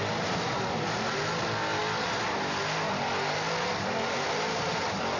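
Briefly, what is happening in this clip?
Twin-turbo V8 in a Holden ute revving hard through a burnout, its rear tyres spinning on the pad.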